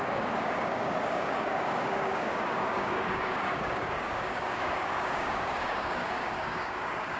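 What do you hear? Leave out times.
Steady jet roar from an Airbus A320-214's CFM56 turbofan engines on final approach, an even rushing noise with faint steady tones under it.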